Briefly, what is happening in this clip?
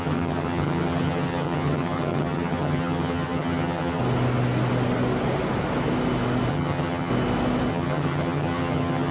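A stationary SRT Red Line electric train (Hitachi AT100) standing at the platform: a steady rushing hum from its air-conditioning and auxiliary equipment.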